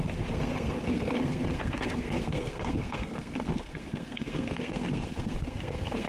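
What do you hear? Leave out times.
Bicycle rolling over a rough dirt and stone trail: crunching tyres and irregular rattling clicks from the bike, over a low rumble of wind on the microphone.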